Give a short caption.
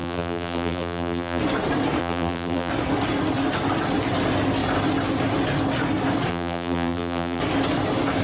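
Steam-driven line-shaft drive running: overhead shafting, pulleys and flat belts turning steadily with a rapid, even clatter over a steady hum.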